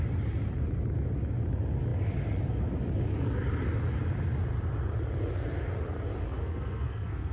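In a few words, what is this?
airplane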